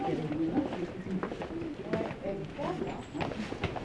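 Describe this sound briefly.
Indistinct voices of people talking, with footsteps and scuffs on stone paving.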